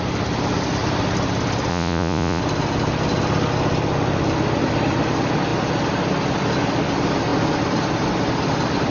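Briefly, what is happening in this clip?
Frozen french fries processing line running: conveyor machinery gives a steady hum under an even, continuous rushing noise.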